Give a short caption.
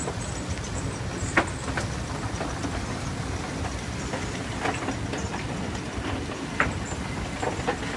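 Bucket wheel excavator at work: a heavy low rumble of the turning wheel, with rocks and spoil knocking and clattering as the buckets cut and spill.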